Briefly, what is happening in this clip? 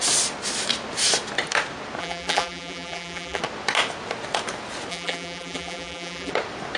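Small screwdriver turning tiny screws into a phone's plastic back frame: faint scattered clicks and short scratchy rasps as the bit works in the screw heads, with the plastic frame being handled.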